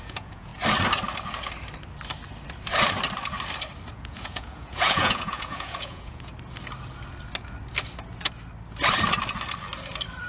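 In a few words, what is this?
pull starter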